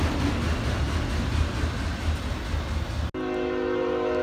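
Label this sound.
train horn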